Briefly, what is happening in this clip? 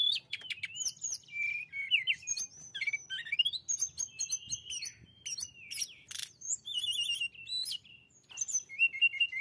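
Hill blue flycatcher (tledekan gunung) singing almost without pause: a rapid, varied stream of high whistled notes, slurs and quick trills.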